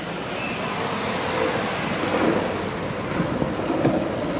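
Skateboard wheels rolling steadily over street asphalt, with wind on the microphone and city traffic around.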